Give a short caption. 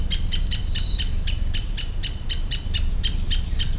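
Woodland ambience: a steady, rapid, high-pitched pulsing chirr throughout.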